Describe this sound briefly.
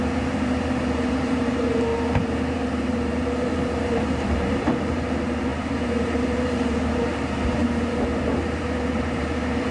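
JCB tracked excavator's diesel engine running steadily with a steady droning tone while it digs, with a few brief knocks as the bucket works the rock-and-earth face.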